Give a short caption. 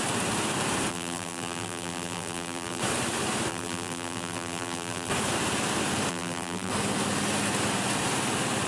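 Rice thresher's engine running at a steady speed, an even drone that holds without change.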